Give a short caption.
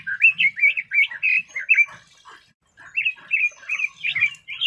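Red-billed leiothrix singing.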